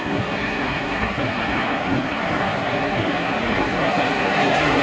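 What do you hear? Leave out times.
Freight train of container wagons rolling past on the line below.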